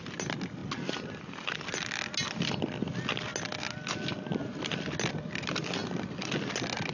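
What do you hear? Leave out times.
Speed skate blades on the ice.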